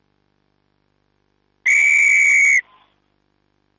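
Rugby referee's whistle: one loud, steady blast of about a second, starting about two seconds in and stopping sharply.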